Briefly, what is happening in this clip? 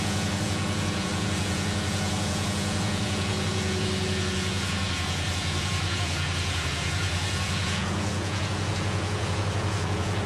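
Cummins six-cylinder diesel power unit running steadily, driving a Meadows No. 1 circular sawmill.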